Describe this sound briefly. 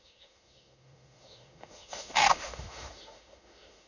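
Rustling of hedge leaves and branches as a dog pushes into the bush.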